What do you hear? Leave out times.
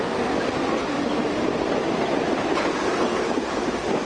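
An R42 subway train pulling out of an elevated station and passing close by, a steady loud rolling rattle of its steel wheels over the rails.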